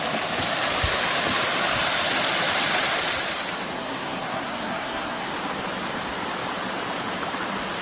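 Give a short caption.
Waterfalls spilling over travertine into pools make a steady rush of water.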